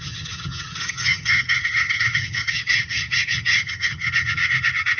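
Toothbrush bristles scrubbing the circuit board of a diesel fuel pump control unit wet with rubbing alcohol: rapid back-and-forth strokes, getting louder about a second in.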